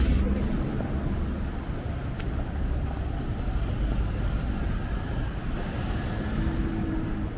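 City street ambience: a steady low rumble of road traffic, with no single event standing out.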